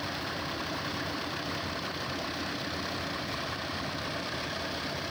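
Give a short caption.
Combine harvester running under load, its diesel engine and threshing machinery making a loud, steady mechanical din while its auger unloads threshed wheat into a tractor trolley.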